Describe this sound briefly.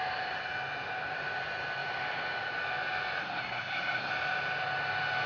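Jet aircraft engines running with a steady whine: several high tones over a constant hiss.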